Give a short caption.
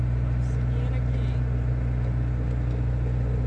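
Mercedes-Benz 608 truck's diesel engine running steadily at highway cruise, heard inside the cab.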